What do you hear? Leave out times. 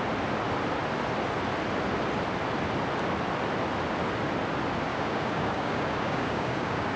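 Steady rushing of the Piteå river rapids.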